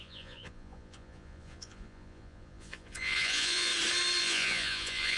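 Battery-powered grease gun pumping grease into a front-axle grease fitting. Its motor starts about two and a half seconds in, rising in pitch, running steadily for over a second and winding down. It starts up again just before the end.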